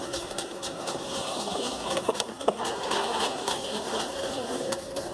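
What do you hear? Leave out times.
Small electric motors of a cleaning robot whirring steadily as it drives and turns its roller brush.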